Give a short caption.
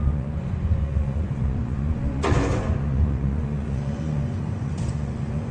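Tracked skid steer's diesel engine running steadily under load while the machine sits stuck in deep mud.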